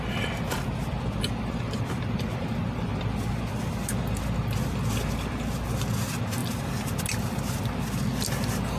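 Steady low hum of an idling car, heard from inside the cabin, with scattered small clicks from chewing and handling a paper napkin.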